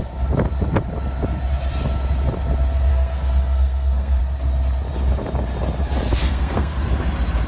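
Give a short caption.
Train of BNSF GP60-series diesel locomotives passing slowly, their engines running with a heavy, steady low rumble. Wheels squeal in thin drawn-out tones.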